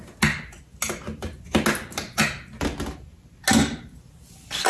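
Irregular sharp clicks and knocks on a small metal paint-can-style tin as its lid is worked open, then a loud metallic clang near the end that starts to ring with a steady tone.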